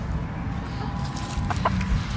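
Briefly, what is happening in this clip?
Hens calling close by.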